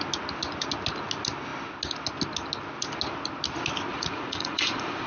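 Typing on a computer keyboard: quick, irregular keystrokes with a short pause about one and a half seconds in and one sharper key strike near the end.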